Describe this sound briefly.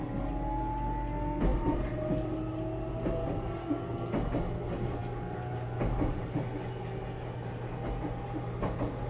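Toshiba GTO-VVVF traction inverter of a JR Kyushu 813 series motor car, heard from inside the car, whining in several tones that slowly rise in pitch as the train gathers speed, over a steady low hum. The wheels clatter over the rail joints throughout.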